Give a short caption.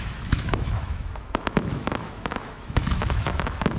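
Professional fireworks display.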